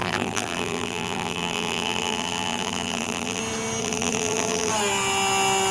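Electric hydraulic pump of a BMW E38's power trunk lid running as it drives the lid open. It gives a steady whine that settles just after it starts and drops slightly in pitch about four and a half seconds in. The freshly rebuilt and refilled pump is working normally.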